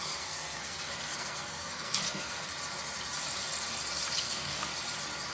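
Bathroom sink faucet turned on and running steadily, with splashes as water is scooped up in cupped hands and splashed onto the face.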